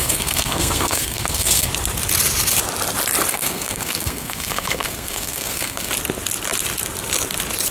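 Dry fallen leaves and twigs crackling and crinkling as a hand digs into the forest floor and pulls out a bolete mushroom. The crackles come thick at first, thin out, and stop near the end.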